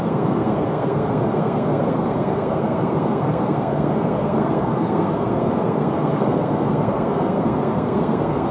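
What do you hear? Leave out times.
Steady rumbling noise of a train at a station platform.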